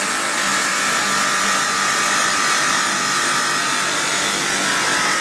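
Automatic multi-station sanding machine for stainless steel stock pots running steadily: an even hiss from the electric motors and sanding heads, with a high whine through it.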